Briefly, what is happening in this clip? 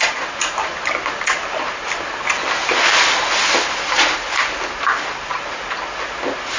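A person chewing a crisp apple.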